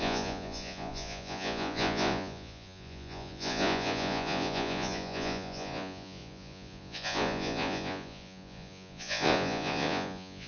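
Metal ladle scraping and clanking against a wok while pasta is stir-fried, in four bursts a second or two apart with quieter gaps between.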